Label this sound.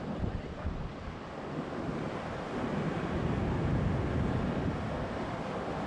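ocean waves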